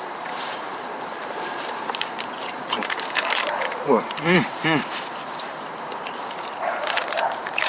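Steady high-pitched drone of insects, with plastic snack wrapper crinkling about three seconds in and again near the end. Two short whines rising and falling in pitch about four and five seconds in.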